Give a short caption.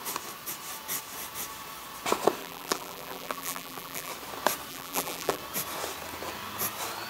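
Coloured pencil scratching on paper in many quick, faint shading strokes.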